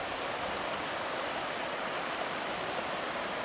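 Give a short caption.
A huge shoal of striped catfish splashing and thrashing at the water's surface in a feeding frenzy as feed pellets are poured in: a steady, dense rushing of churned water.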